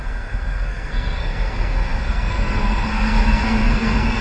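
Wind rushing and buffeting over the camera's microphone on a paraglider in flight, a steady low rumble. A low steady hum joins about two and a half seconds in.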